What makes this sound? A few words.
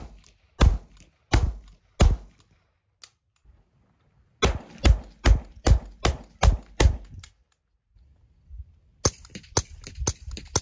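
pistol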